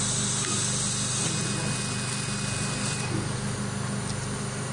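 Steady hum and hiss of surgical equipment running during laser soft-palate surgery, with a steady high tone that starts about half a second in and stops a little after three seconds.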